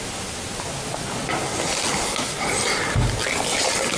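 Handling of a Beretta Model 1937 experimental semi-auto rifle: a few faint, sharp metallic clicks from its parts being moved, then handling noise and a soft low thump as the rifle is turned over.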